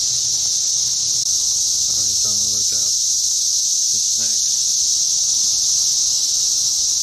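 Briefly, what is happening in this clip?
Brood X periodical cicadas singing in full chorus: a loud, steady, unbroken high-pitched drone.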